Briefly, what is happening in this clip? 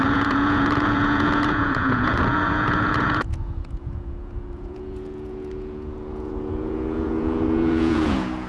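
Honda S2000's four-cylinder VTEC engine heard inside the cabin.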